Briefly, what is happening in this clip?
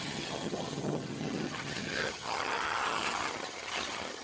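Wind rushing over the microphone mixed with the hiss and scrape of a snowboard sliding and carving on snow, swelling and fading in long surges.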